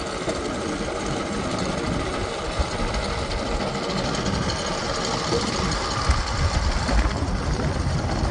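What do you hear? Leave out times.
A rail speeder cart's small engine running steadily as the cart rolls along old track, with its steel wheels rattling on the rails.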